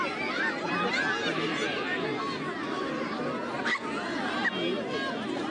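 Crowd of children chattering and calling out together in many overlapping high voices, with a couple of brief sharp knocks about three and a half and four and a half seconds in.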